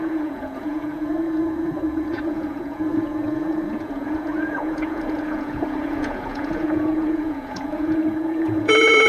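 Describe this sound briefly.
Underwater pool sound.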